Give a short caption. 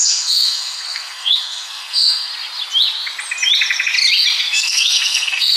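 Songbirds chirping and singing, several birds at once.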